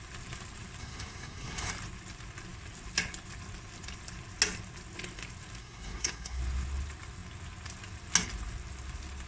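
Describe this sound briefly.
Koesisters cooking in a pan of boiling sugar syrup, a steady bubbling hiss.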